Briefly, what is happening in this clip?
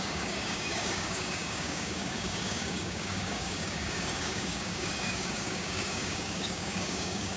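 Freight train of tank cars rolling past with a steady rumble of wheels on rail.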